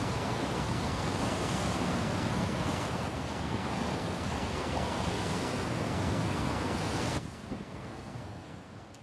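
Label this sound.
wind and traffic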